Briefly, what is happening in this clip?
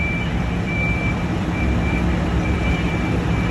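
Track-preparation machinery engines running steadily, with a faint high beeping that comes and goes.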